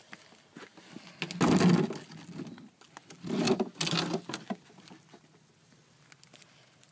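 Two bursts of scuffling and knocking as catfish are picked up off the pavement, one about one and a half seconds in and a longer one about three and a half seconds in.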